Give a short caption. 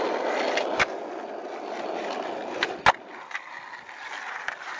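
Skateboard wheels rolling over concrete and asphalt.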